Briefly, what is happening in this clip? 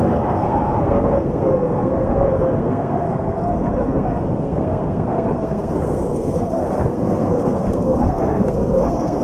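Wind rushing over the microphone of a camera carried on a moving bicycle, with the rumble of the tyres on asphalt.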